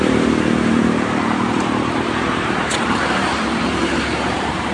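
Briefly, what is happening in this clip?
Road traffic.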